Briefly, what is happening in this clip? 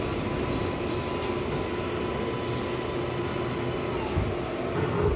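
R142A subway car running on the rails, heard from inside the car: a steady rumble.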